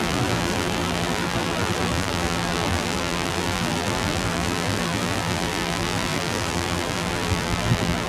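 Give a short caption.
Steady rushing ambience of ocean surf breaking on the beach.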